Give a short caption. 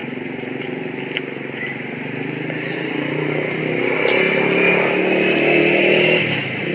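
A motor vehicle passing.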